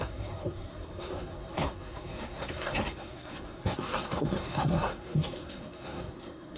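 A small cardboard box being opened and a plastic-bagged telescope finder scope pulled out: a sharp click about one and a half seconds in, then rustling and handling noise around three and a half to five and a half seconds in.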